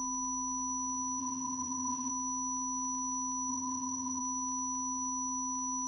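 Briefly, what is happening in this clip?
Quality-control test signal from a Japanese videotape: steady pure sine tones, a low one, a middle one near 1 kHz and a high one, held together and unchanging. The signal is deliberate, not a fault.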